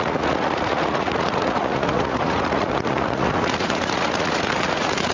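Wind rushing over the microphone of an action camera mounted on the outside of a moving car: a loud, steady roar of noise, with the car's road noise underneath.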